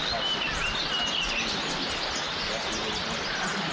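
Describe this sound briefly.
Steady low rush of a spring-fed trout stream flowing over riffles.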